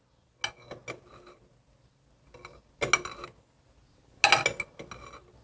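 Short metallic clinks and clicks from a wrench turning the nut of a cam bearing puller, coming in small groups with pauses between them, the loudest about four seconds in. The puller is being drawn up a little at a time to pull the old cam bearing out of a Harley-Davidson Evolution engine case.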